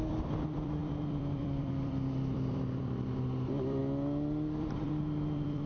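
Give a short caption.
Yamaha FZ6's inline-four engine heard from the rider's seat under way, its pitch climbing and dropping sharply again and again as it is accelerated and shifted up through the gears.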